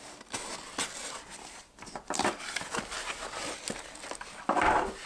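Cardboard box being opened by hand: flaps pulled apart and rustling in short scratchy bursts, with a louder knock about four and a half seconds in.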